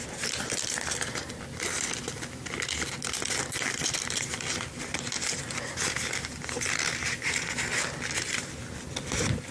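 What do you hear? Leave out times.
Folded origami paper units rustling and crinkling in the hands as their pointed tips are slid under the flaps of neighbouring units, in irregular bursts.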